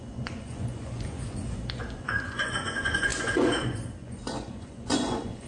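A slotted metal spatula clinking and scraping against a metal kadhai several times in the second half, over a faint sizzle of whole spices frying in hot oil.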